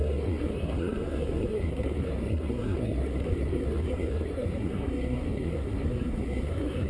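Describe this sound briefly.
Engine and propeller of a small single-engine piston trainer plane droning inside the cabin during touch-and-go practice.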